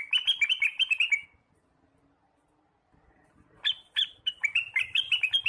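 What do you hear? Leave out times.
Orange-spotted bulbul singing.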